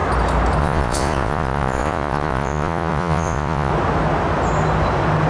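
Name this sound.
bird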